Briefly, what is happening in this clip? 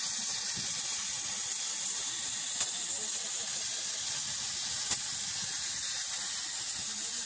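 Compressed air hissing steadily from a radiator back-blow wand as it blasts through a truck's cooler fins, with a few brief ticks.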